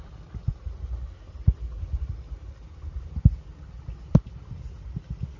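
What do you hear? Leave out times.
Insects chirring in one steady high-pitched tone, over irregular low thumps and a few sharp knocks.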